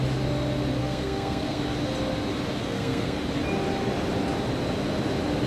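Textile dyeing and extracting machinery running with a steady, loud rushing noise and a faint hum underneath.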